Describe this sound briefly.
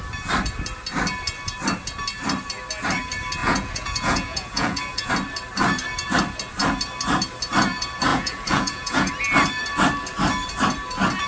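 A 2-10-0 steam locomotive working under power.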